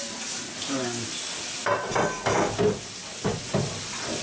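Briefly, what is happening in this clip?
Dishes, pots and cutlery clinking and clattering in a kitchen sink as they are washed by hand, over a steady hiss, with many short knocks throughout.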